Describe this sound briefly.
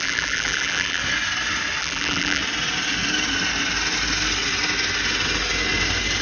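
Model trains running on the layout's metal track: a steady mechanical whir of small electric motors and wheels on rail.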